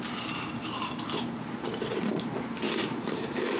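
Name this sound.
chewing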